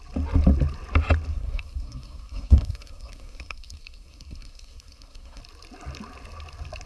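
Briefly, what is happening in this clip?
Muffled water sound heard underwater while snorkelling: a low rumble of moving water with irregular thumps and knocks.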